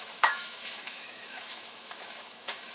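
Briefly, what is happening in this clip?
Grated carrots sizzling in ghee in a stainless steel pan as they are stirred and turned with a spatula, a steady frying hiss. A few clinks of the spatula against the pan.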